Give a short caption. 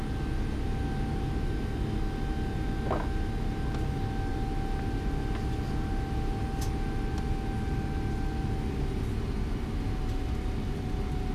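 Steady jet-engine and airflow rumble heard inside the cabin of a Boeing 777-300ER.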